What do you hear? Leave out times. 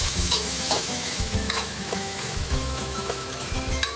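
Pork intestine sizzling as it is stir-fried in a pan, with the repeated, irregular clicks and scrapes of a cooking utensil stirring it against the pan.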